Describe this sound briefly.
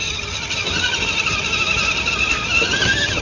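Redcat Gen7 RC crawler's electric motor and gear drive whining as it drives forward, heard up close from the truck itself, with knocks from the chassis and tyres on rough ground. The whine wavers, rises slightly.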